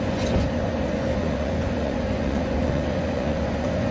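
Steady hum of an air-conditioning unit, with a constant tone over a low drone. A brief rustle comes about half a second in.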